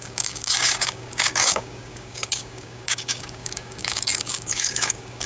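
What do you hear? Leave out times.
Foil wrapper of a Kinder Surprise chocolate egg being peeled off by hand: short bursts of crinkling and tearing.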